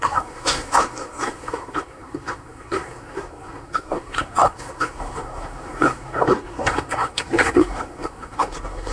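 Close-miked eating by hand: mouth-chewing and lip smacks making irregular wet clicks, several a second, along with fingers squishing rice and curry on the tray.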